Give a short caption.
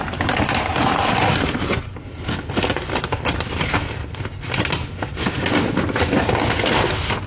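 A clear plastic bag and paper sheets crinkling and rustling as they are handled and unfolded, in irregular stop-start bursts.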